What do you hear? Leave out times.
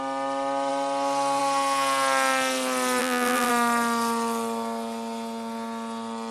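Gasoline engine of a 42%-scale Solution XX radio-controlled aerobatic plane in flight, its pitch sliding down, up and down again.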